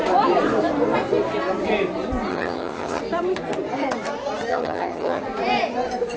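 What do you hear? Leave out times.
Chatter of many people talking over one another, with scattered light clinks of serving spoons on metal trays and plates.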